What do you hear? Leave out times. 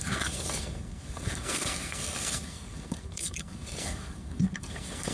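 Hand tools working the rusted 15 mm anti-roll bar link nut while its stud is counter-held so it won't spin: a string of metal clicks and scrapes.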